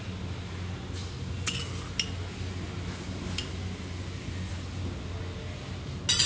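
Metal spoon clinking against a glass bowl: a few light clinks, then a louder clatter near the end.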